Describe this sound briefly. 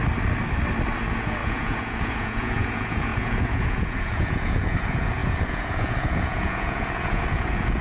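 Two diesel tractor engines, a Mahindra 275 and a Massey Ferguson, running hard and steady under heavy load in a tug of war, their rear tyres spinning and throwing dirt.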